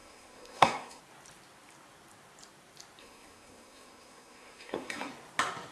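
Metal ladle spooning bolognese meat sauce onto a lasagne layer in a stainless steel pan, knocking against the metal: one sharp clank about half a second in, and two or three more knocks near the end.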